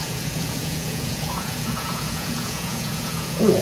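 Steady hiss of a bathroom tap running into a sink, under a faint low hum.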